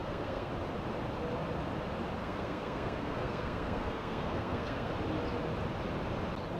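Steady rushing noise of ocean surf breaking on the beach, mixed with wind buffeting the microphone.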